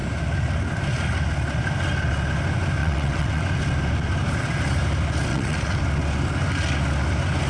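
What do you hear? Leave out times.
KiwiRail DX-class diesel-electric locomotives, twelve-cylinder GE engines, running as they haul a freight train slowly past.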